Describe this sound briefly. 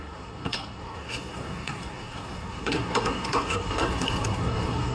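Locking pliers being fitted and clamped onto the partly cut steel of a Jeep frame rail: a series of irregular clicks and small metal knocks.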